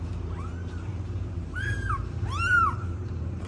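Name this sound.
cat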